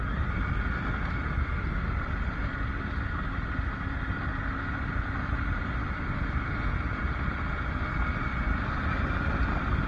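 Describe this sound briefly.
Triumph Tiger motorcycle running steadily at low speed on a gravel road, with wind rushing over the microphone and the tyres rolling on gravel.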